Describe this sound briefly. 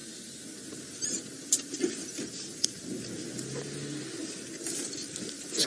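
Open safari vehicle driving slowly off-road through bush.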